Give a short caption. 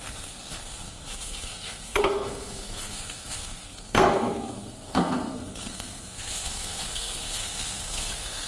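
Marinated chicken pieces sizzling steadily in a stainless steel frying pan over a gas flame as they are half-cooked, stirred with a spatula.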